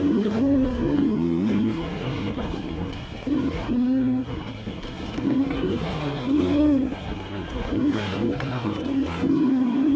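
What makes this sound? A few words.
dirt bike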